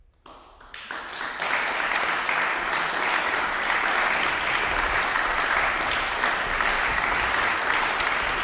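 Audience applauding at the close of a performance: it breaks out of silence just under half a second in, swells over about a second, then continues as steady clapping.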